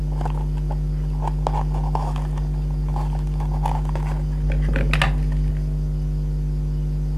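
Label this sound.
glue gun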